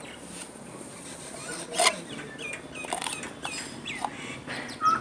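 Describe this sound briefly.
Birds calling in the background: a few short chirps.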